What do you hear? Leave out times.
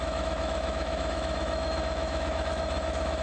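Class 67 diesel locomotive's EMD two-stroke V12 engine.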